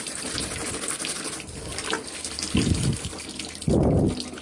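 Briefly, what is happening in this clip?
Water sloshing and splashing in a basin of soapy water as metal fan parts are scrubbed with a brush.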